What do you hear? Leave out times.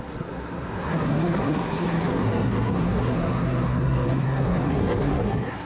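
Snowmobile engine running hard at speed, with a steady rushing hiss.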